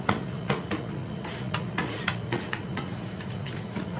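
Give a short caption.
Two metal spatulas chopping and scraping ice cream on a steel cold plate: quick irregular clicks of the blades striking the plate mixed with rasping scrapes. A steady low hum runs underneath.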